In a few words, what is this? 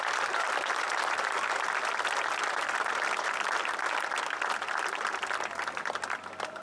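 crowd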